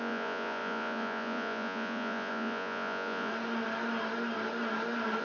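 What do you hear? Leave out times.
Vitamix A3500 blender starting up and running on its highest speed, puréeing whole apple pieces into applesauce with the tamper pushing them down: a loud, steady motor whine whose pitch rises as it starts and wavers under load.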